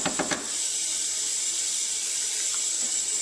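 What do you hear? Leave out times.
Kitchen faucet running steadily into a stainless steel sink.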